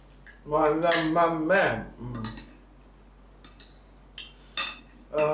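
Metal spoon and fork clinking and scraping against a ceramic plate as rice is scooped up, a handful of short sharp clinks. A man's voice speaks briefly about half a second in and again near the end.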